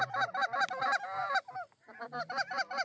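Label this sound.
goose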